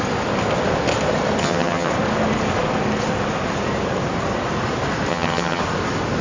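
Steady city street noise, mostly a low traffic rumble with a faint engine hum.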